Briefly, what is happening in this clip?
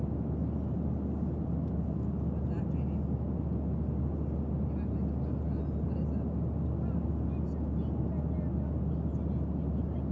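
Steady jet airliner cabin noise in flight: the even, low drone of engines and rushing air inside a Boeing 737 cabin.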